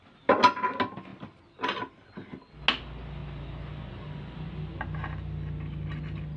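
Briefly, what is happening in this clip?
Metal workshop noises while rebuilding a car ball joint in a vise: scattered sharp metal clicks.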